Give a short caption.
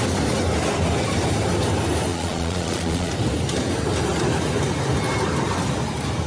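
Freight train of autorack cars rolling steadily past, with a continuous rumble of steel wheels on rail.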